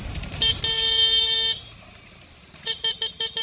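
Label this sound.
vehicle horn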